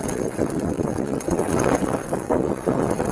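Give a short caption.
Mountain bike riding along dirt singletrack.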